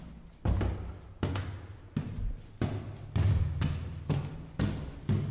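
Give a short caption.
Footsteps climbing stone stairs at a walking pace, each a sharp strike with a short fading echo.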